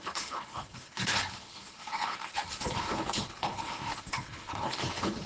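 Plastic clips and sheet-metal parts of an HP Compaq Pro 4300 small-form-factor desktop chassis clicking and knocking as they are handled and pried to release a front clip. There are several sharp clicks, the loudest a little under one and a half seconds in, with light rattling between them.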